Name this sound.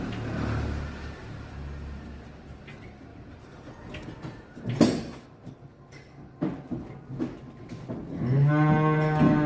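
cow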